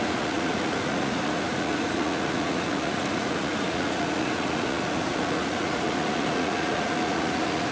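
Steady fan-like hiss and hum with two faint steady tones in it, unchanging, with no knocks or other events.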